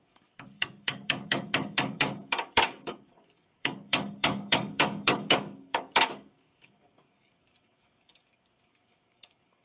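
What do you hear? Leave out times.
Hammer tapping a wooden-handled chisel, working it under glued wooden beading: a few single knocks.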